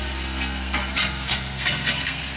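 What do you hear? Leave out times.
Cloth wiping and rubbing over a bare metal helmet shell as it is handled and turned.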